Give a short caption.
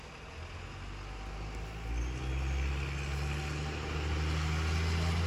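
A commuter train pulling away with a steady low rumble.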